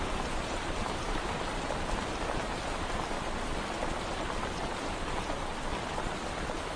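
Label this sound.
rain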